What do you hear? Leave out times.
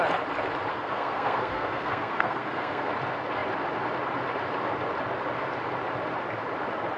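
Steady rushing of flowing stream water close to the microphone.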